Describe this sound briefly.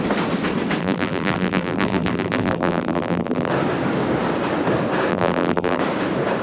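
Heritage passenger train running, carriage wheels clicking steadily over the rail joints over a continuous rumble of running noise.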